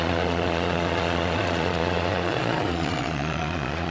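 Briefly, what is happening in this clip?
Massey Ferguson 292 tractor's diesel engine running steadily.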